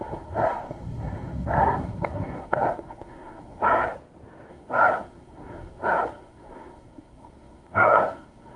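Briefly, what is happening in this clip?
A person breathing hard close to the microphone.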